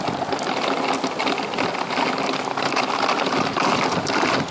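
Pet stroller rolling over rough pavement: a steady rattle of the wheels and frame, full of small clicks, with a louder bump about three and a half seconds in.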